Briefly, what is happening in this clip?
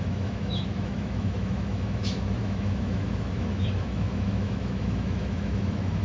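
A steady low hum throughout, with a few light clinks and taps on a glass mixing bowl as shredded cabbage and spices are added and mixed by hand.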